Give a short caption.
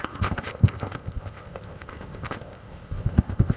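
Hand and knuckles rubbing and pressing adhesive wood-grain wallpaper onto an old wooden cabinet, in several runs of quick soft knocks and scuffs over a low steady hum.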